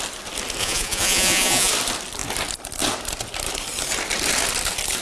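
Shiny plastic wrapping crinkling and rustling in irregular swells as it is torn and pulled off a large display panel, with one sharp click a little after two and a half seconds in.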